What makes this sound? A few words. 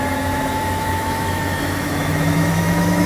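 drone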